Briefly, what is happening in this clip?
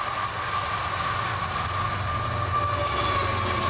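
Union Pacific double-stack container freight train rolling past, its wheels clattering over the rail joints.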